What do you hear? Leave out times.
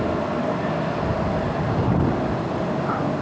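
Outdoor night ambience: a steady distant rumble of vehicle or machine noise, with wind gusting irregularly on the microphone.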